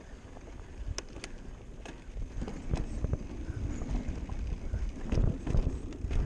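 Mountain bike tyres rumbling on a dirt trail, then rolling across a wooden plank bridge, thudding over the slats while the bike rattles and clicks. The knocks grow louder from about halfway, and the strongest come near the end.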